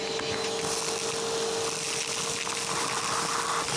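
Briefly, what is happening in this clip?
Vacuum cleaner running steadily through a hose with a narrow nozzle, sucking up a pile of small dry debris that crackles and rattles up the hose. The motor's tone dips briefly several times.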